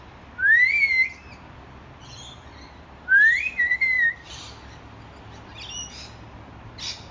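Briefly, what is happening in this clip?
Wild birds calling.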